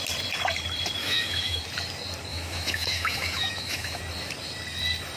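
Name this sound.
river water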